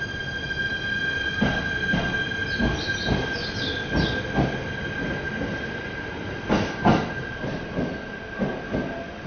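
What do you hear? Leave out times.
Electric train pulling out of the platform.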